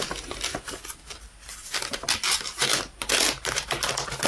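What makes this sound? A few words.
paper rustling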